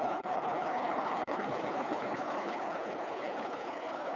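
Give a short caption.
LNER Peppercorn A1 class 4-6-2 steam locomotive Tornado running through at speed, heard over steady heavy rain.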